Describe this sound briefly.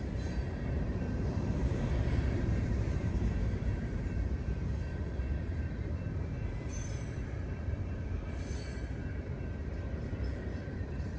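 A long freight train of covered hopper cars rolling past: a steady, loud rumble of wheels on rail, with brief high wheel squeals a few times.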